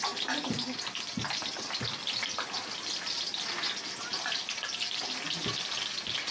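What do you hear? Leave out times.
Sliced onions sizzling in hot oil in a kadai, a steady hiss with many small pops and crackles.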